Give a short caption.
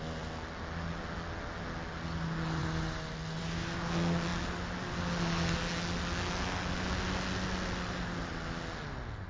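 RC Tiger Moth model biplane's motor and propeller running steadily, heard from a camera on board the plane, its pitch rising and falling a little with the throttle.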